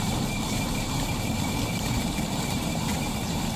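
Hand-turned stone quern grinding wheat: the upper millstone rotating on the lower one with a steady, low grinding rumble.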